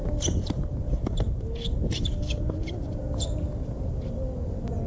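Tennis rally on a hard court under a steady low rumble: several sharp racket-on-ball hits and shoe scuffs and squeaks at irregular spacing.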